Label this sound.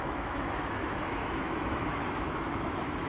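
jet engine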